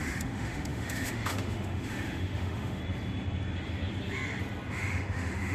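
Crows cawing, short harsh calls repeated in small clusters, over a steady low background rumble. The sound cuts out for a moment near the end.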